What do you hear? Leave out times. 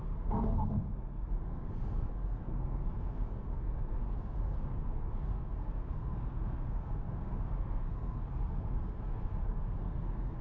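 Steady tyre and wind noise inside the cabin of a 2021 Tesla Model 3 Performance at motorway speed: an even low rumble with no engine note.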